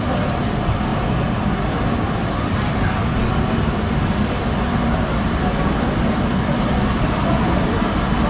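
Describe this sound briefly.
Busy city-street ambience: the chatter of passers-by over a steady low traffic rumble.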